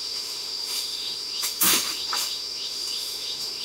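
Forest insects droning: one steady high-pitched tone with short rising chirps repeating several times a second. About two seconds in, a single sharp crack stands out above it.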